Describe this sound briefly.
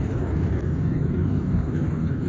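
Steady cabin noise of a Boeing 787 airliner in flight, heard inside the passenger cabin: an even, low rumble of engines and airflow.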